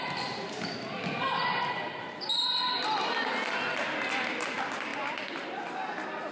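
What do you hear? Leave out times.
Basketball being dribbled on a hardwood gym floor, with players and coaches shouting over the echoing hall.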